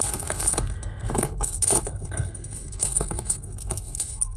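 Costume jewellery rustling and chinking as hands rummage through a pile of metal chains, earrings and beads, with a scatter of sharp clinks, the loudest about two and a half seconds in; it dies away near the end.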